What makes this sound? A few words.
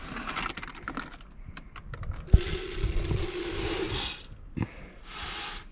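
water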